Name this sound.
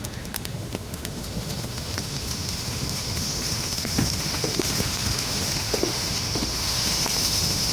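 frying meat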